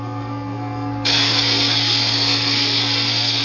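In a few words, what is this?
sandblaster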